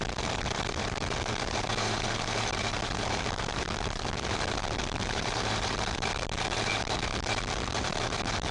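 Zetor Crystal 16145 Turbo tractor's turbocharged diesel engine running steadily while driving along at an even speed, a constant low drone with no change in revs.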